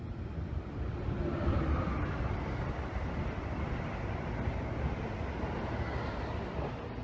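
Amtrak Amfleet passenger cars rolling past close by: a steady rush and rumble of steel wheels on rail, growing louder about a second in and easing near the end, with a faint high whine over it.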